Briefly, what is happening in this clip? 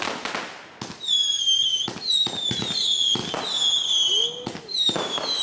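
Consumer fireworks firing in quick succession. First comes a rapid string of sharp bangs.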